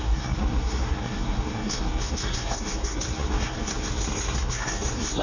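Camera shutters clicking in quick runs, about four or five a second, starting about one and a half seconds in, as photographers shoot a posed pair. Beneath them is the steady low running of a vehicle engine and street traffic.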